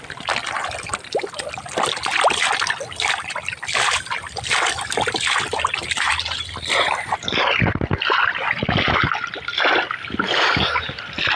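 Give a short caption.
Splashing and slapping in shallow muddy water as stranded tengra catfish thrash and hands grab at them.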